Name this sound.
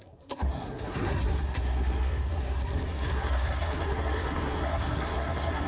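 truck engine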